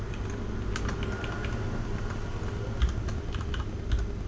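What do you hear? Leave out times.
Computer keyboard keys being typed, a run of short irregular clicks, over a steady low hum.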